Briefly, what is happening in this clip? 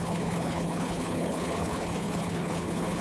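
Cessna 150's Continental O-200 four-cylinder engine and propeller running steadily in flight, heard inside the cockpit: a constant low hum with a rushing noise over it.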